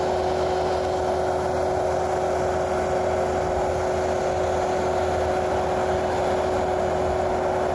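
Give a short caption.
Heavy diesel road-paving machinery running steadily: a double-drum asphalt roller, a dump truck and a wheeled paving machine at work, making a continuous engine drone with a steady hum.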